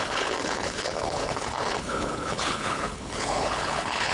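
A freshly sharpened M398 steel knife slicing through paper in a few swishing strokes, a sharpness test after sharpening.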